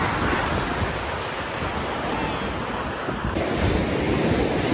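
Ocean surf washing onto the beach, with wind buffeting the microphone in a steady, noisy wash.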